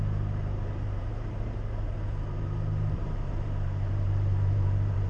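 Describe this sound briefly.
Articulated lorry's diesel engine running at low revs while the truck reverses onto a loading dock, its steady hum swelling and easing a few times.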